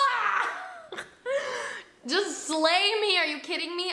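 A woman's excited wordless vocal reaction: a loud whoop rising sharply in pitch, then a few shorter breathy exclamations and laughing sounds with wavering pitch.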